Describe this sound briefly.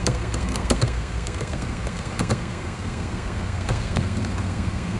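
Typing on a computer keyboard.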